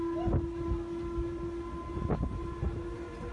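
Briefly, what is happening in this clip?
Paddle steamer steam whistles blowing long held blasts.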